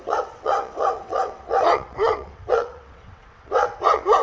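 Dog barking in a rapid series of short barks, pausing briefly about three seconds in before barking again.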